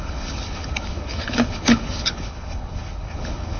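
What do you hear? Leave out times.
Handling noise from a removed plastic car tail light assembly: several sharp plastic clicks and knocks with light rubbing as the housing and its bulb sockets and wiring are turned over in the hands.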